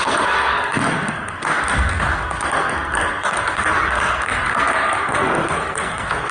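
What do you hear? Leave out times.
Table tennis multiball drill: a fast, continuous stream of ping-pong balls clicking off rubber paddles and bouncing on the table, with a few louder hits now and then.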